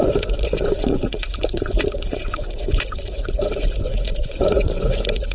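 Underwater ambience: bubbling, gurgling water with many small clicks and crackles running throughout.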